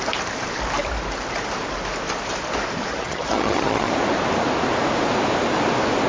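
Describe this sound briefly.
Water splashing and churning at the surface of a muddy river as an exhausted young wildebeest struggles and sinks.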